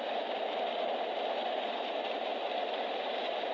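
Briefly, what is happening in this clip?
Steady running noise of a Frisco diesel freight train passing, heard on a thin, muffled old film soundtrack.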